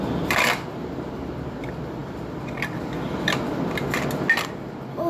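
Plastic toy kitchenware handled: a toy utensil and plastic toy food tapping and clicking against a toy pot, with a short clatter just before half a second in and several light clicks later on. A brief hummed voice sound near the end.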